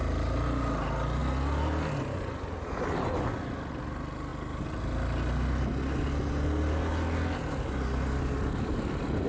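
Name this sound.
vehicle engine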